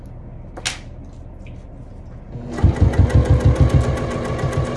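Juki sewing machine starting up about halfway through and running steadily, its needle stitching in a fast, even rhythm along a zipper seam. Before it starts there is a single sharp click.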